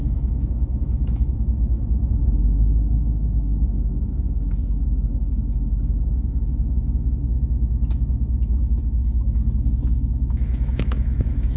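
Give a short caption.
Car cabin rumble while driving.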